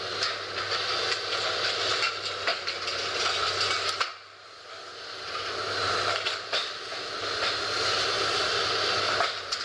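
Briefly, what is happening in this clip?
Demolition excavator's diesel engine running with its hydraulics.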